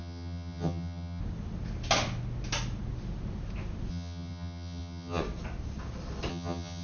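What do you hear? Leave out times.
Scattered soft knocks and rustles of handling as a patient's leg is lifted and bent on a treatment bed.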